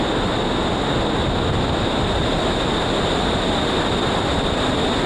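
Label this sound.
waterfall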